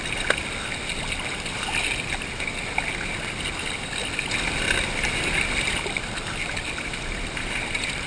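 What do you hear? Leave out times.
Sea kayak paddling through choppy water: quiet, steady splashing and lapping against the hull as the paddle blades dip.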